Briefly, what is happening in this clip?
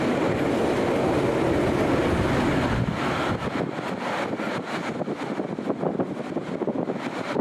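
Northern Explorer passenger train running along the line, heard from its open-air viewing carriage. There is a steady rush of wheels on the rails and wind, with frequent short clicks from the track.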